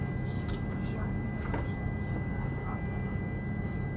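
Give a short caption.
Airbus A340-300 cabin noise on the ground: a steady low rumble with a thin steady whine above it and a few faint ticks.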